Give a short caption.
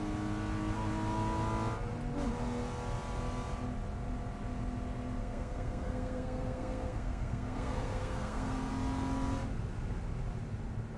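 Porsche race car engine heard from inside the cabin, revving hard under acceleration.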